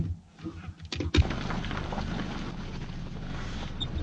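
A sharp knock about a second in, then a steady low rumble with a hum, and wind buffeting the microphone.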